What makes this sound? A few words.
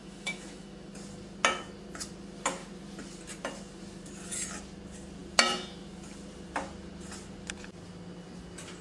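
spoon and pan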